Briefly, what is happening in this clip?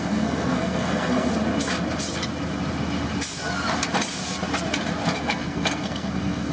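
Steam-driven circular sawmill running, belt-driven by a Case steam traction engine, with a steady high whine throughout.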